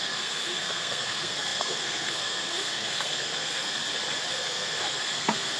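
Steady forest ambience dominated by a constant insect drone, with a few faint short chirps and one sharp click about five and a half seconds in.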